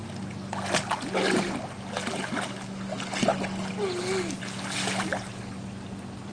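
Swim fins kicking at the surface of a pool, splashing water in irregular bursts, over a steady low hum.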